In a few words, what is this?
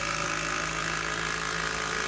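impact driver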